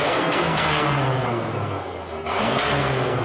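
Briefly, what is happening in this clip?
Audi S3 8V's turbocharged 2.0-litre four-cylinder through an ARMYTRIX aftermarket exhaust, idling.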